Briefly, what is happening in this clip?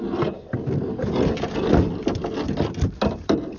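Irregular knocks, scrapes and sharp clicks as a landing net holding a large coho salmon is handled against the floor and sides of a small aluminum boat.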